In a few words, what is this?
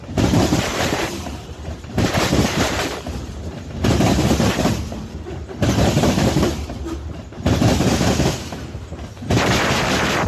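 freight train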